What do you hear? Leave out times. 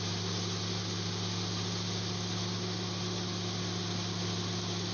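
Peterson 5000H whole-tree chipper running: a steady machine drone made of several low hum tones under a high hiss.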